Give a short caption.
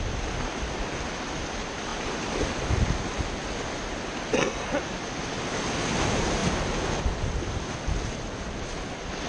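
River whitewater rushing and splashing around a kayak, with wind buffeting the microphone.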